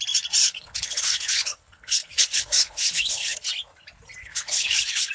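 A flock of budgerigars chattering: a dense, scratchy run of quick high chirps and squawks, easing off briefly about three and a half seconds in.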